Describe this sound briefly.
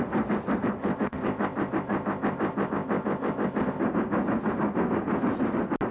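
LMS Jubilee class three-cylinder 4-6-0 steam locomotive 5593 Kolhapur working a train as it approaches, its exhaust beating in a rapid, even rhythm.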